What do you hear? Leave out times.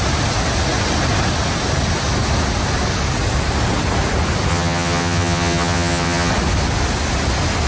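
The Berglistüber waterfall on the Fätschbach plunging into its pool close by: a steady, unbroken rush of falling water.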